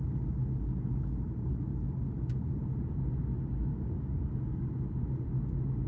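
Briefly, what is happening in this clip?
Steady low drone of an airliner cabin: jet engine and airflow noise, unchanging in level.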